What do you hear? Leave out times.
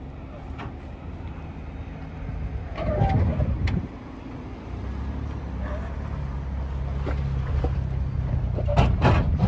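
Ford Bronco engines running at low crawling speed over rock, the engine note stepping up and down with the throttle and growing louder as one approaches.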